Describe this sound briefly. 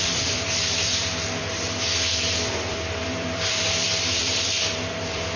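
A cat licking its fur while grooming.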